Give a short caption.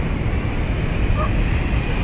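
Steady low rumble of wind on the microphone. Over it, the distant faint whine of a quadcopter's brushless motors and 6-inch three-blade props, rising and falling in pitch as it flies.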